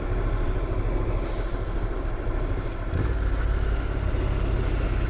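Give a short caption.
Honda NC750X parallel-twin motorcycle engine running steadily while riding, heard from the rider's seat over a steady rush of wind and road noise.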